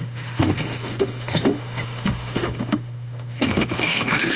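Light plastic clicks, knocks and rustling as a plastic electrical module and its wiring harnesses are pulled down and handled under a car dashboard, with a longer scraping rustle about three and a half seconds in, over a steady low hum.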